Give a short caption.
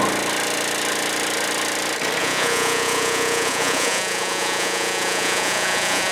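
Two Sundown ZV.4 12-inch subwoofers playing loud bass in a pickup, heard from outside the cab.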